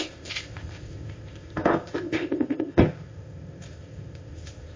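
Small hard objects being handled: a few sharp clicks and knocks, one at the start, then two more about two and three seconds in. Between them, a low pulsing buzz comes in for under a second.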